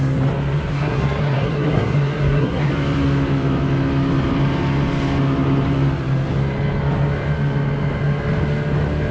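Small outboard motor on an inflatable dinghy running steadily at speed, a constant engine tone, with water rushing along the hull.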